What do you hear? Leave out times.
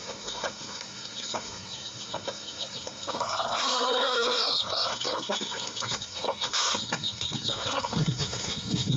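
Backyard chickens clucking and calling while they feed, in irregular runs of short clucks.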